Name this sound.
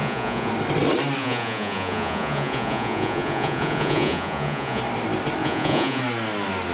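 motorcycle engine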